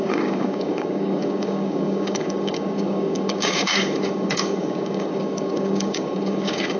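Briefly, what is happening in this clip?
Small plastic clicks and rustles as an exhaust NOx sensor's wiring loom is clipped into its underbody holders and connector.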